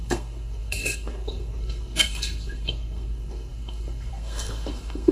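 Cutlery clinking against plates while eating, a handful of light, scattered clinks.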